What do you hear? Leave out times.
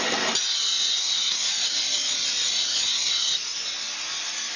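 Workshop power tools at work on knife steel: a steady, high, hissing whir that changes character abruptly several times, with a couple of brief clicks.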